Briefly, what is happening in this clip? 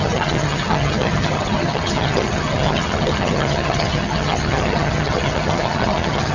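Aquarium water running and bubbling steadily: the circulation of a large cichlid tank.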